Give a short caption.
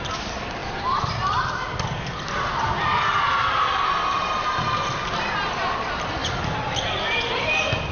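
Indoor volleyball play in a large echoing hall: the ball being struck and bouncing, amid continuous overlapping voices of players and onlookers. A few short, high steady tones sound now and then.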